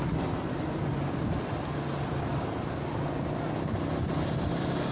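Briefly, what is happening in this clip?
Airbus A321 jet engines running at taxi power as the airliner taxis past, a steady rush of engine noise with a low hum.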